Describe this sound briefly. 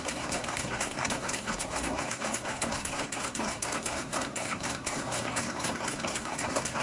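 Chelsea ship's bell clock movement running, a fast, even ticking, with a few louder clicks.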